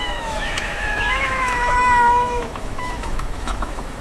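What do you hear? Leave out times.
Several stray cats meowing over one another, drawn-out calls that rise and fall in pitch, as they wait to be fed.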